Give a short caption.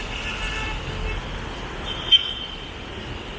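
Busy multi-lane road traffic heard from above: a steady rush of passing cars, buses and motorcycles.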